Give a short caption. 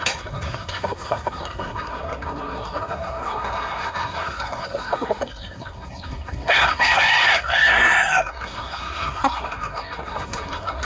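Gamefowl roosters crowing and chickens clucking, many calls overlapping.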